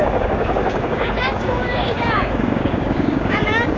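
Boeing CH-47 Chinook tandem-rotor helicopter flying past low, its rotors and turbine engines giving a steady heavy noise. People's voices are heard over it at intervals.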